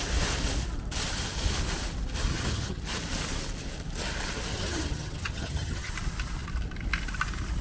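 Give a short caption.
Plastic bag rustling and crinkling in bursts as dried mountain herbs are handled and crumbled out of it by hand. A few small sharp crackles come later on.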